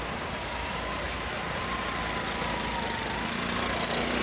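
Diesel-electric freight locomotive running as the train pulls away, a steady engine drone mixed with wind and rolling noise, with a faint high whine wavering through it.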